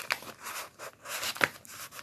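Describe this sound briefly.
Paper pages and tucked-in cards of a chunky handmade junk journal rustling and crinkling as hands turn and handle them, in a run of irregular short strokes.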